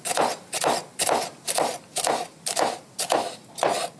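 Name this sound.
kitchen utensil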